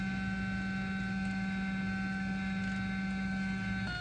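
MakeID Q1 thermal label printer running as it prints a label: a faint, steady motor hum at one constant pitch, stopping abruptly as the label finishes.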